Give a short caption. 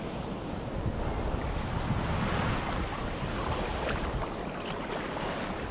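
Small waves lapping and washing over the sand at the shoreline of a calm sea, with wind rumbling on the microphone.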